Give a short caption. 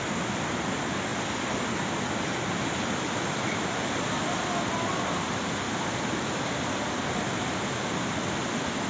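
Steady rushing of a fast mountain river, the Bhagirathi, running over rapids.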